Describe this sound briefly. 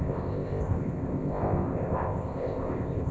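Outdoor ambience: a steady low rumble like a distant engine.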